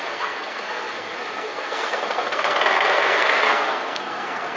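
Steel roller coaster train running along its track, a rushing rumble that grows louder to a peak about three seconds in and then eases off.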